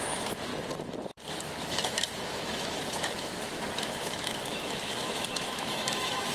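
Loud, steady rumbling street noise that drops out for an instant about a second in.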